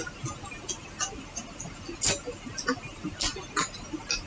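Soft, irregular clicks and smacks of a person eating kiwi by hand, chewing and peeling the fruit, a little louder a couple of times past the middle.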